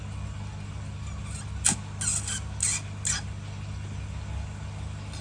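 A few short scratchy rasps on a lottery scratch card, about one and a half to three seconds in, over a steady low hum.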